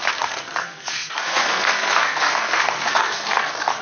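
Audience applauding: many hands clapping together, thinning briefly about a second in and then picking up again.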